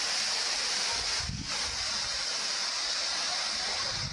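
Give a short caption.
Strong wind rushing through trees, a steady hiss of tossing leaves.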